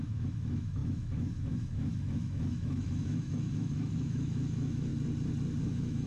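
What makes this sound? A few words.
car engine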